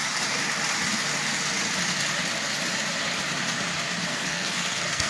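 Steady hiss with a faint low hum, room tone with no distinct event.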